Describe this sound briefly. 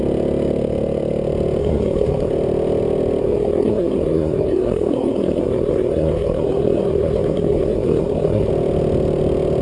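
Rental go-kart's small engine running steadily at speed, its pitch dipping and rising gently a few times.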